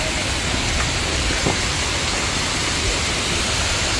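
Steady, even rushing noise with some low rumble, and one faint knock about one and a half seconds in.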